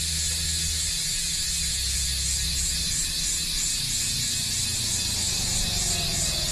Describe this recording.
Cicadas cry, Binaural recordings, Sony PCM D100+ Soundman OKM II